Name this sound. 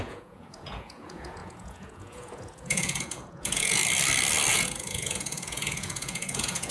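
bicycle freewheel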